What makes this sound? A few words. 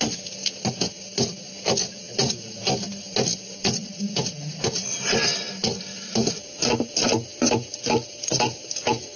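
brick chipping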